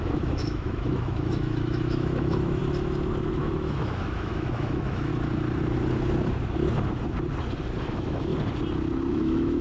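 Dirt bike engine running while riding, holding a fairly steady pitch and then rising as it accelerates near the end.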